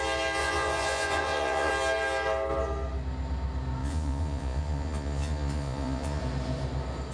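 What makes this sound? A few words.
train horn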